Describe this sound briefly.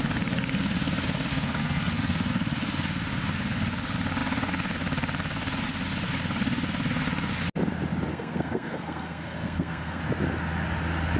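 Super Puma twin-turbine helicopter hovering close by: a steady high turbine whine over the low, beating rotor noise.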